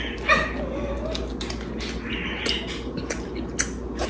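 A dog whimpering faintly, one short wavering whine about half a second in, over soft chewing clicks.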